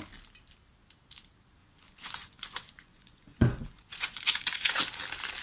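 Plastic shrink-wrap being torn and peeled off a deck of cards: scattered crackles at first, a dull knock about three and a half seconds in, then dense, continuous crinkling.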